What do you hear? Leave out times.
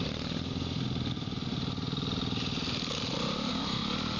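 Off-road dirt bike engine heard from on board, its pitch rising and falling again and again as the rider works the throttle and gears. A steady hiss of wind and riding noise runs underneath.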